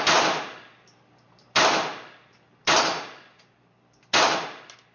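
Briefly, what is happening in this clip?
Ten shots from a Ruger Mark IV 22/45 Tactical .22 LR semi-automatic pistol with its compensator removed.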